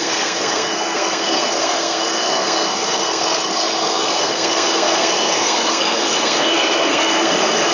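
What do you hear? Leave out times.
Cordless battery-powered leaf blower running steadily with a whine, blowing snow out of a rock fire ring.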